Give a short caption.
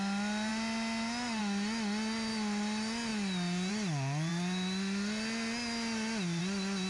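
Two-stroke chainsaw running at high throttle while cutting through a thick tree trunk. Its engine pitch sags and recovers again and again as the chain bites into the wood.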